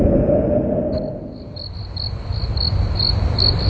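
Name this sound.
insects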